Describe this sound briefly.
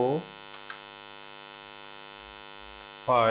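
Steady electrical mains hum, a buzzy drone with many overtones. It runs unchanged under a few short spoken words.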